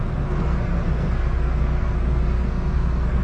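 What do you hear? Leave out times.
Cabin sound of a Siemens S70 streetcar standing still: a steady low hum with one constant tone running through it.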